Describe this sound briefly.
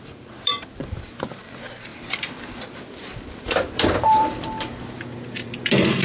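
Metal spoons clicking as batter is dropped onto a parchment-lined sheet pan.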